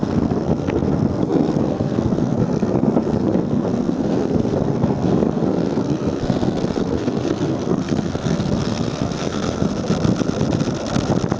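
Steady rush of wind over a bike-mounted compact camera's microphone during a fast bicycle descent, with tyre noise on the asphalt. A faint high whine joins in about halfway through.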